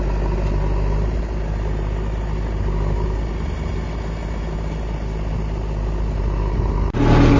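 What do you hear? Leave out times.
Diesel farm tractor engines running.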